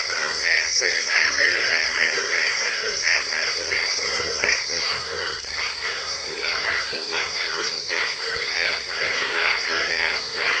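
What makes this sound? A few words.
frogs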